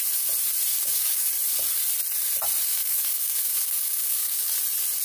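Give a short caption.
Chopped onions and bell peppers sizzling in a nonstick frying pan while a slotted spatula stirs and scrapes them, with scattered light knocks of the utensils against the pan.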